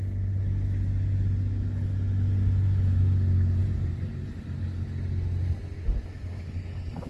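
An engine running at a steady speed, a low drone that swells about two and a half seconds in and eases off near the end, with one short knock shortly before the end.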